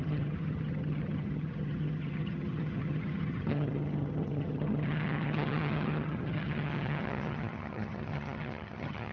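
Deep, steady engine rumble of a tank column on the move. About four and a half seconds in it gives way to a rougher, noisier clatter that fades somewhat near the end.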